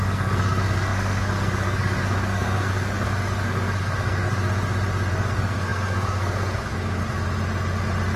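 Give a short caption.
1965 Mack B61's turbocharged Thermodyne six-cylinder diesel, heard from inside the cab while driving.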